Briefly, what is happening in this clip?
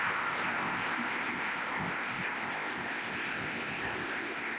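Floodwater from heavy rain pouring over a masonry weir on a swollen stream and churning below it.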